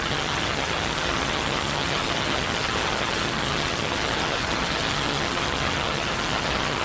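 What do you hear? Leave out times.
Wind rushing over a microphone mounted outside a Porsche 911 at track speed: a loud, steady hiss that largely buries the car's engine and tyres.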